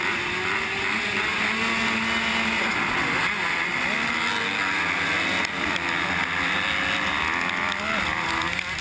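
A pack of motocross bikes revving at the start gate and accelerating off the line, several engines at once at different pitches rising and changing, with the rider's own bike loudest.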